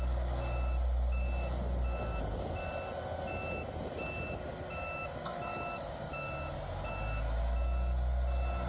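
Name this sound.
backup alarm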